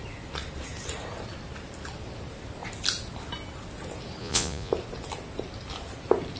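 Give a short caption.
Close-miked, quiet chewing of soft fried luchi dipped in ghugni, with scattered small wet mouth clicks and lip smacks.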